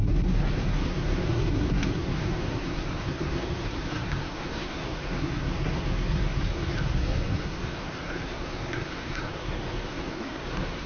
ex Soviet military base, Vogelsang - inside building during thunderstorm
seeking shelter inside building, during thunderstorm
(SD702, MKH8020)